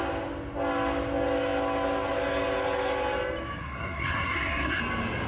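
CSX freight locomotive's air horn sounding for a grade crossing: a long blast breaks off about half a second in, and a second long blast follows and cuts off near three and a half seconds in. Then the engine and the wheels on the rails rumble as the locomotive passes close by.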